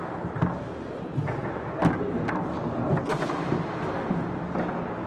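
Foosball play on a competition table: irregular sharp knocks as the plastic men strike the ball and the rods bang against the table, the loudest about two seconds in, over steady room noise.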